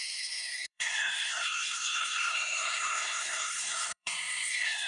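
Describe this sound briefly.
Compact trim router running and routing a slot in a pine block. Its high motor whine sags in pitch as the bit loads up in the wood and rises again as it eases off, in three stretches broken by two sudden gaps.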